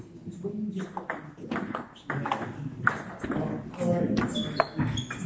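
Table tennis rally: the ball clicks sharply off the table and the bats in quick alternation, roughly every half second, with a short high squeak about four and a half seconds in.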